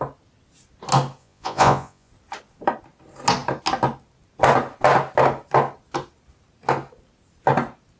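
Glass nail polish bottles being picked up and set down in a clear acrylic organiser: an irregular string of short clacks and knocks as the bottles meet the plastic shelf and each other.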